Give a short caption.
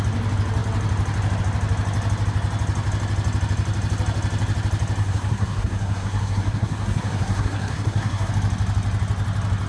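The single-cylinder engine of a brand-new Honda Rancher 420 ATV running.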